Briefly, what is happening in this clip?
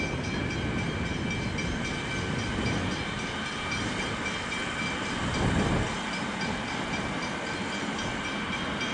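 A Siemens six-car electric suburban train passes close, its wheels rumbling over the track.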